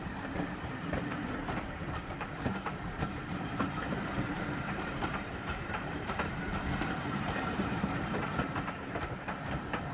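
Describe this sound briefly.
A diesel triple-header of a Barclay 0-4-0DM shunter, a Ruston LSSH 0-6-0DH shunter and a Class 107 DMU climbing a bank.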